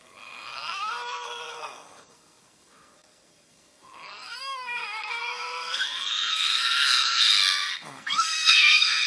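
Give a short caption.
Canada lynx yowling: long, wavering wails that rise and fall in pitch, each ending in a quick downward drop.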